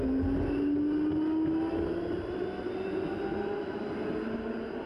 Sound effects > Vehicles
Tram00050924TramPassingSpeedingUp
Tram passing by with increasing speed after its stop. Recorded during the winter in an urban environment. Recorded at Tampere, Hervanta. The recording was done using the Rode VideoMic.
city, field-recording, tram, tramway, transportation, vehicle, winter